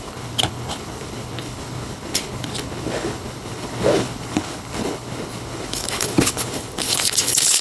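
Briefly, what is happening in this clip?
Trading cards handled and shuffled one by one.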